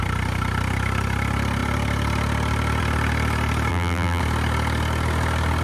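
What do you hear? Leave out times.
A diesel tractor engine running steadily at a constant speed.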